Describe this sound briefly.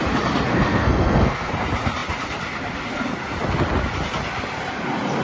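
Freight train running through a station at speed: a rising rush as it nears.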